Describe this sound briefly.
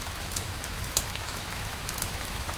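Steady rain falling and pattering on surfaces, with scattered sharp ticks and pops throughout and a low steady rumble underneath.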